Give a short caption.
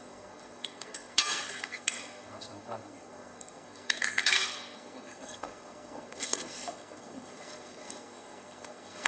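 Metal fork and knife clinking and scraping on ceramic plates as food is cut and picked up, in short bursts.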